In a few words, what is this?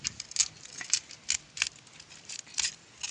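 clicks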